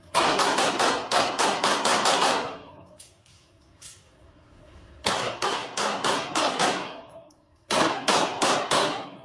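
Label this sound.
pistol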